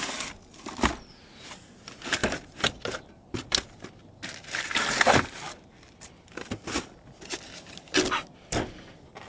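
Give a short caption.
Irregular rustling, clicks and clatter of handling: white coaxial cable being pulled off a plastic spool and uncoiled.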